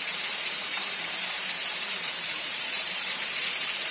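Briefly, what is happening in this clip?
Steady rain falling, an even, unbroken wash of many small drops with no thunder.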